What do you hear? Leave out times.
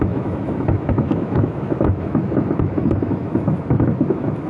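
Dense barrage of aerial firework shells bursting, the booms running together into a continuous rumble with many sharp cracks.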